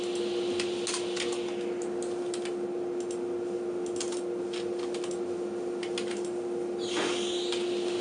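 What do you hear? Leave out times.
Computer keyboard and mouse clicking over a steady hum.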